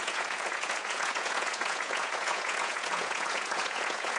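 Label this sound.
audience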